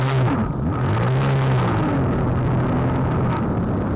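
Jetski engine running hard at speed over a rush of water spray and wind; its pitch drops briefly about half a second in, climbs back, then holds steady.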